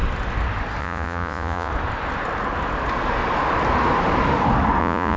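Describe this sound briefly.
Road traffic passing on the main road alongside.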